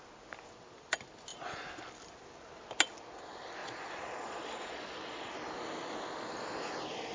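Sharp clanks and knocks of someone climbing an RV's ladder onto the roof, two loud ones about two seconds apart, over a steady rushing noise that grows louder in the second half.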